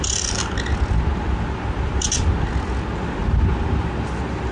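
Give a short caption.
Qalam (cut calligraphy pen) nib scratching across paper in a handful of short, sharp strokes as ink letters are drawn, over a steady low background rumble.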